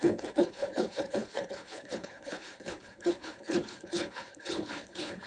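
Small metal hand plane taking fine shavings as it flushes the dovetail joints of a wooden box: short, quick rasping strokes, spacing out in the second half.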